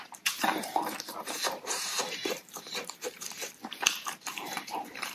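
Close-up eating sounds: slurping and chewing of spicy rice vermicelli soup, with a quick run of wet clicks and smacks.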